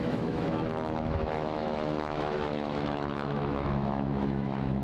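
Propeller-driven airplane passing by, its engine note dropping steadily in pitch as it goes past.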